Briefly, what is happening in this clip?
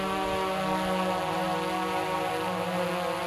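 Tarot X8 octocopter's eight motors and DJI 1552 propellers hovering: a loud, steady multi-tone drone whose pitch shifts slightly as the motor speeds adjust.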